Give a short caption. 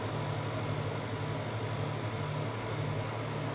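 Steady mechanical hum of a refrigeration machine's compressor and fan.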